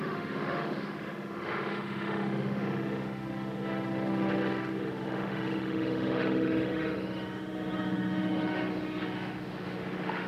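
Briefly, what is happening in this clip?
Piston engine and propeller of a Boeing Stearman biplane flying overhead.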